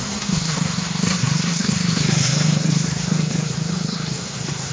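An engine running steadily, a low even drone that swells slightly midway.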